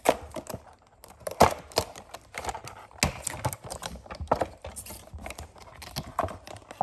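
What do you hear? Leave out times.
Cardboard display box of a diecast model car being handled and opened: irregular taps, clicks and rustles of the box.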